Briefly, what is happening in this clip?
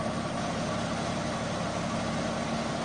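Tractor's diesel engine running steadily at a constant speed.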